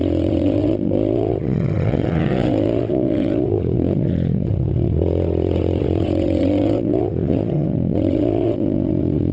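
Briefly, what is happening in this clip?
Pit bike's small single-cylinder four-stroke engine riding a dirt track, revving up and easing off again and again through corners and jumps.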